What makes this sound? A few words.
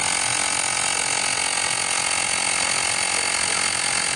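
tyre inflator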